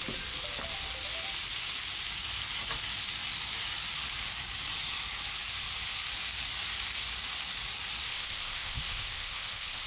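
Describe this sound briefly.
Fish fillets sizzling in canola oil in a pan on a butane camp stove, a steady frying hiss. A few faint taps come as the fillets are turned over by hand.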